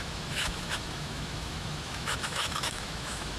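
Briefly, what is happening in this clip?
A large curved knife scraping and slicing the fibrous skin off a palmyra fruit in short, irregular strokes.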